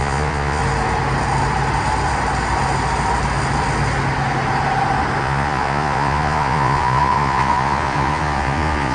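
Light-rail train running along the track, heard from inside the car: a steady rumble of wheels on rail, with a faint motor whine that drifts in pitch.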